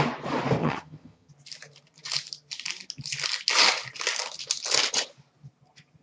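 Plastic wrappers of Upper Deck SP Authentic hockey card packs crinkling as a hand rummages among them, then a pack being torn open and its cards pulled out, in short rustling spells.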